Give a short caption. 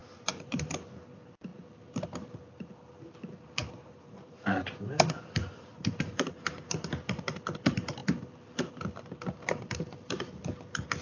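Typing on a laptop keyboard: quick, irregular key clicks, with faint voices in the room now and then.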